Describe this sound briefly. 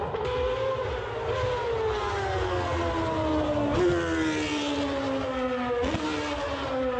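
Race car engine running at high revs.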